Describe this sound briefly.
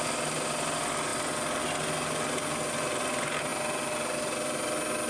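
Wood lathe running while a home-made lathe knife cuts a very dry, hard piece of timber.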